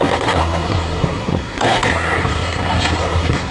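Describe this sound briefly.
Indistinct voices of several people talking outdoors, none close to the microphone, over a low bass line that steps between a few notes.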